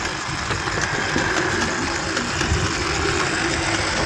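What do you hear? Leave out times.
Battery-powered H0-scale model locomotive running along metal Märklin track: a small electric motor and gear drive whirring, with the wheels clicking over the rails.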